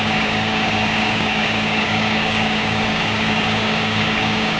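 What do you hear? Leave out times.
Steady background hum and hiss on an old film soundtrack.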